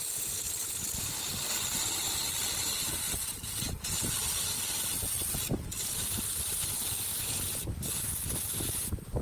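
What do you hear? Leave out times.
Wood lathe spinning a glued-up wooden blank while a turning tool shaves it.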